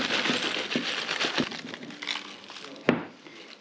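Brown paper bag crinkling as lumps of pine resin are poured from it into a glass jar, the pieces clicking against the glass. A single sharp knock about three seconds in, then it goes quieter.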